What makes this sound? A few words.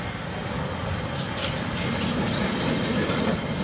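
road traffic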